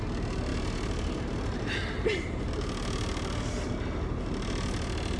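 Tour boat's engine running steadily, a loud low drone heard from inside the wooden cabin. A short high-pitched sound cuts in about two seconds in.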